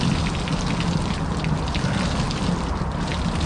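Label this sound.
overflowing water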